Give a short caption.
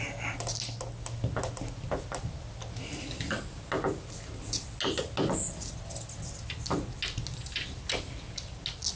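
Irregular light metallic clicks and rattles of sliding patio door latch hardware being handled and adjusted.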